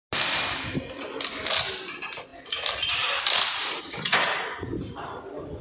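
Steel lifting chains rattling and clinking in several bursts as they are handled around a stack of steel sheets, over a faint steady high whine.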